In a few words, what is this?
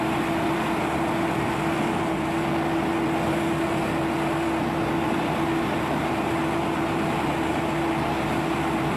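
diesel engine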